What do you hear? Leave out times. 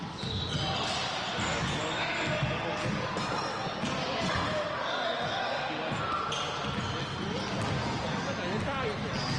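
Basketball bouncing repeatedly on a hardwood gym floor amid indistinct voices, echoing in a large hall.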